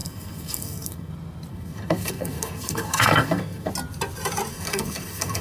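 Sugar poured into a saucepan of water with a soft hiss, then a wire whisk stirring and clicking against the sides of the metal saucepan, with the loudest knock a little after three seconds in. The sound cuts off suddenly just before the end.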